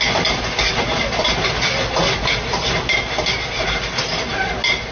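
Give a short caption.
Eggs frying in hot oil in a pan while being stirred.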